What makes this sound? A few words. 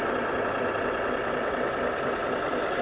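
rc truck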